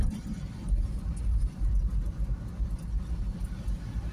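Car driving along a wet highway in heavy rain, heard from inside the car: a loud, uneven low rumble of road and wind noise.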